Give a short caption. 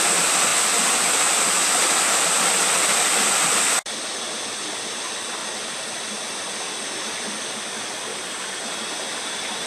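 Small waterfall spilling over a rock ledge into a pool: a steady rush of falling and splashing water.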